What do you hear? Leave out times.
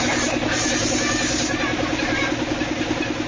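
A compressed-air paint spray gun hisses in four short bursts as its trigger is pulled and released, over a steady pulsing hum from an air compressor.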